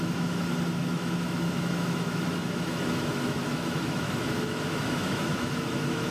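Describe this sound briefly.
Cabin noise of a Boeing 737-900 heard from a window seat over the wing while descending: a steady rush of air with the hum of its CFM56-7B turbofans.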